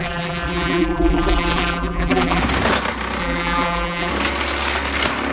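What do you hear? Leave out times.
CAT 299D3 compact track loader's diesel engine running steadily under load while its CIMAF forestry mulcher head grinds through brush.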